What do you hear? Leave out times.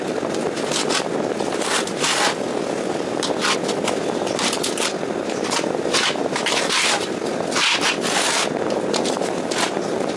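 Plastering trowel scraping across a wall as a cement skim coat is spread and smoothed, in short irregular strokes, over a steady low rushing background noise.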